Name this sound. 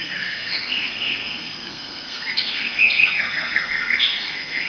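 birds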